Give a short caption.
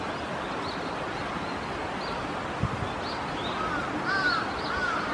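Shallow stream water running steadily.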